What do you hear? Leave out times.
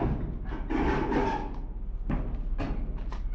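A metal clothes dryer being dragged, scraped and lifted into a cargo van, with repeated knocks and thumps of its sheet-metal body against the van, over a steady low hum.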